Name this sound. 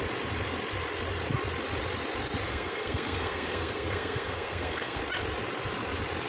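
puppy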